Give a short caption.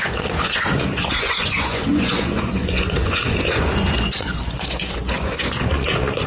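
Close-miked eating sounds of a person chewing mouthfuls of noodles: wet smacks and clicks, one after another.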